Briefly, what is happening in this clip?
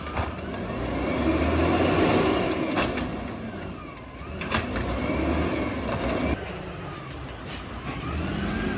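Automated side-loader garbage truck running at the curb, its engine and hydraulics revving up and down several times as the arm works, with sharp metallic clunks as a cart is gripped, lifted and knocked against the truck.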